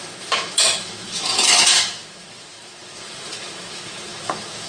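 Metal cookware clattering: two sharp clinks about half a second in, then a louder scraping clatter about one and a half seconds in, and one faint tick near the end.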